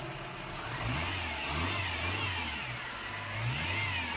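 Tata Indica petrol engine running and revved up and down in several quick blips, the throttle worked by hand at the throttle body. The engine now starts and runs after the swapped relays were corrected and a burnt diode replaced.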